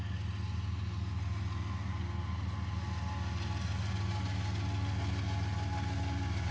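CSX diesel locomotive approaching and passing at the head of a container train: a steady low engine rumble that grows a little louder as it nears.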